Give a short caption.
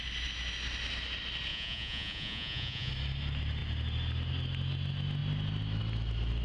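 Cessna Citation CJ2+ twin Williams FJ44 turbofans running at taxi power, a steady high jet whine that shifts in pitch as the jet turns.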